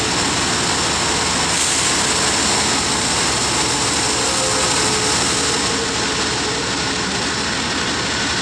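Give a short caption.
Amtrak EMD F59PHI diesel locomotive idling close by, its 12-cylinder two-stroke engine giving a steady, loud running sound.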